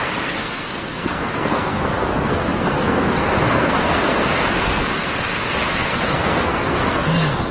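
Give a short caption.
Sea surf breaking along a shingle beach.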